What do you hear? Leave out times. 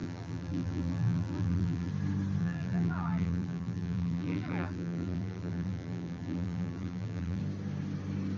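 A single facer corrugated cardboard production line running with a steady low machine hum made of several held tones.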